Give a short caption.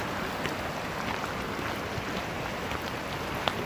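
Shallow creek rushing over rock, a steady rush of water that slowly fades as it falls behind.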